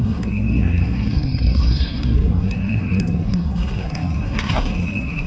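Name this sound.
fishing reel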